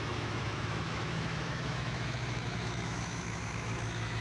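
Diesel farm tractor engines running steadily under load, hauling fully loaded brick trolleys through soft soil: a constant, even drone with a low hum.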